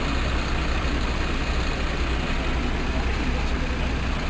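Parked fire engine's diesel engine idling, a steady low rumble.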